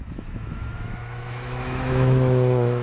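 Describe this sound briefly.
2004 Mini Cooper S (R53) with a stainless-steel exhaust driving past at a steady throttle.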